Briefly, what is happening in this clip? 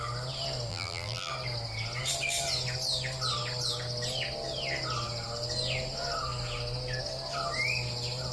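Tropical forest dawn chorus.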